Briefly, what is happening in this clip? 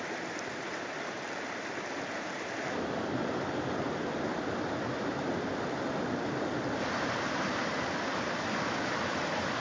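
Mountain trout stream rushing over rocks: a steady sound of flowing water.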